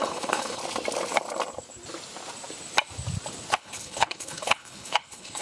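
A dense rustling noise, then a series of sharp knocks, about two a second, with one duller low thud among them.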